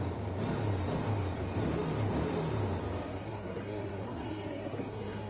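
TVS Apache RTR 160 BS6's single-cylinder fuel-injected engine idling steadily at about 1,500 rpm. The idle holds at one speed without missing now that the dust-clogged throttle body has been cleaned.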